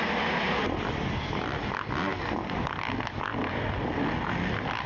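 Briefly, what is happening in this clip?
Several motocross bike engines running around a supercross starting line, revs rising and falling, heard close up through a helmet camera.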